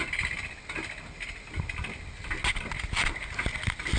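Bobsled ride car running down its track, a steady rolling rumble with several sharp clacks in the second half.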